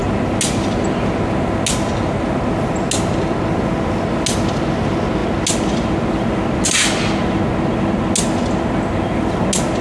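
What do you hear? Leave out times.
EMD GP38 diesel-electric locomotive's 16-cylinder two-stroke engine idling with a steady hum, heard at a distance.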